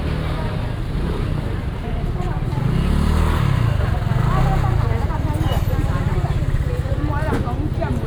建國公園, 新竹市東區, Taiwan - in the Park
in the Park, Traffic Sound, Many older people in the park